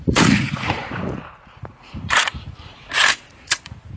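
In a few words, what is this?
shotgun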